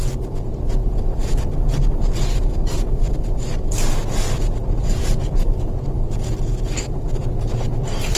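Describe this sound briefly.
Eating by hand.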